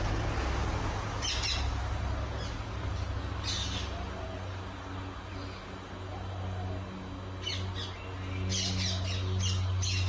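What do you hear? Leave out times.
Casablanca Delta II ceiling fan running.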